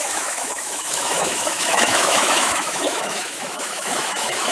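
Small waves washing softly onto a sandy beach, swelling and easing off twice.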